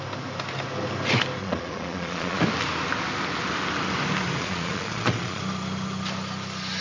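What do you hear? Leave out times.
A car engine running steadily.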